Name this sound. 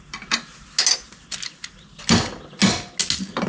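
ratchet wrench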